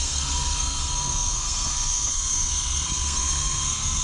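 Sky Rover Exploiter S toy coaxial RC helicopter flying, its small electric motors holding a steady high whine over a low rumble of rotor wash.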